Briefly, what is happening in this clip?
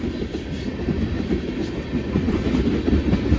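Freight train cars rolling past: steel wheels clattering over the rail joints in a steady clickety-clack.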